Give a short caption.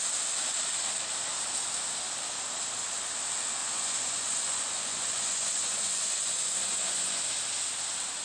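Steady street traffic noise at an intersection: cars running and passing under a constant, even hiss, with no distinct thunderclap.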